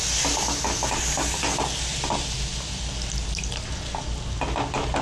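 A spoon stirring onion-tomato masala just thinned with a little water in a cooking pan, with a run of short, irregular scrapes and clinks.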